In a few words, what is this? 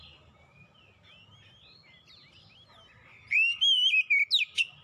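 magpie-robin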